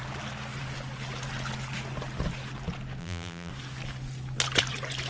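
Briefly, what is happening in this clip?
A steady low hum with faint rustling.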